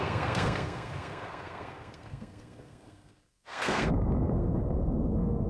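Crash-test car impact: rushing noise ending in a sharp bang about half a second in, then dying away. A sudden, loud burst of noise starts just past four seconds and keeps on.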